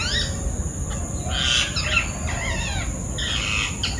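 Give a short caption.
Wild birds calling.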